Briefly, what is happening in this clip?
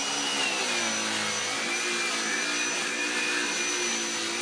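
Small electric angle grinder with a carving disc running with a steady high whine as it grinds into carved wood.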